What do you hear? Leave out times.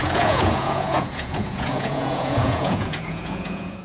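Natural-gas automated side-loader garbage truck working its hydraulic arm: the engine runs raised with a steady high hydraulic whine while the arm grabs, lifts and dumps wheeled trash carts. Loud clanks and bangs come as carts are shaken at the top and set back down, in three lift-and-dump cycles.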